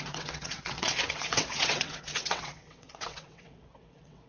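Crinkling of a ration's foil-laminate food pouch and packaging being handled and set down, a run of quick crackles that stops about three seconds in.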